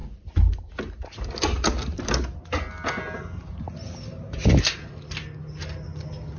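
Handling clicks and knocks, then a sliding screen door rattling along its track and banging loudly about four and a half seconds in. A steady low hum follows.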